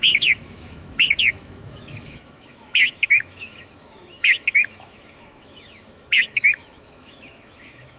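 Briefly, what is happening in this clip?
A busy chorus of forest birds: many short chirps and whistles.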